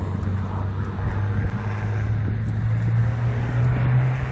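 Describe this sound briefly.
A car engine held at raised revs under load as a car bogged in a gravel trap is towed out.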